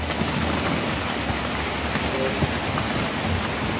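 Steady, even hiss with a few faint scattered ticks.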